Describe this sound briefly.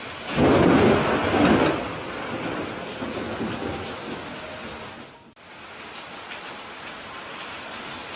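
Steady rain with thunder.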